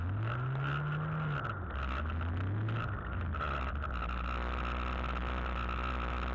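Dirt-track race car's engine heard from inside the car, revving up and easing off twice through a corner, then holding a steady note from about four seconds in. Clicks and rattles sound over the first half.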